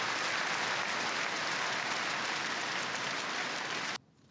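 Arena crowd applauding a won point in a table tennis match, an even clapping hiss that cuts off suddenly about four seconds in.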